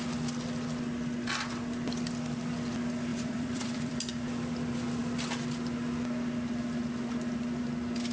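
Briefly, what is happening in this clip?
Steady machine hum in a snack-shop kitchen.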